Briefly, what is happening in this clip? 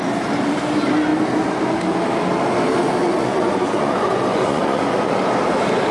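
MTR underground train running through the station at speed without stopping, heard from the platform behind the screen doors: a loud, steady rush of wheels and running gear with faint tones over it.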